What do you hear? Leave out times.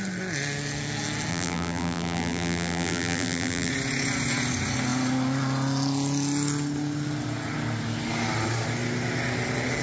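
Small-displacement vintage sports racing car engine at racing speed.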